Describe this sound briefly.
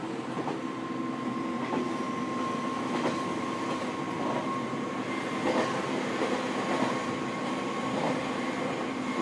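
KiHa 40 diesel railcar heard from the seat directly above its engine.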